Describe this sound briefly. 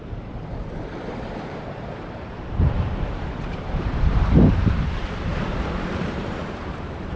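Wind buffeting the microphone over waves washing against lava rocks.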